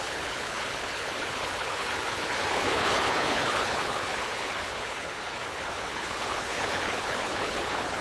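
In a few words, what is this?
ocean waves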